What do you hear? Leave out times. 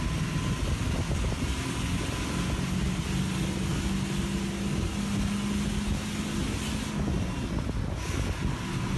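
City bus under way, heard from inside the cabin: the engine running with steady road rumble.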